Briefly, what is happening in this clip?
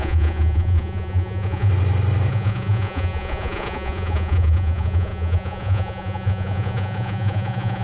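BMW E39 M5's 4.9-litre S62 V8 through Supersprint headers, catalysts and exhaust, running under load on a chassis dyno.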